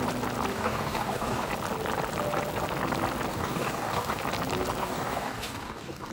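Pork belly and vegetables simmering in their own juices in an open pot: the liquid bubbles and pops in a dense, steady crackle, which thins out and quietens about five and a half seconds in.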